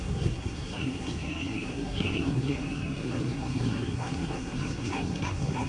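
Birds chirping faintly over a low steady outdoor rumble, with a run of soft quick ticks in the second half.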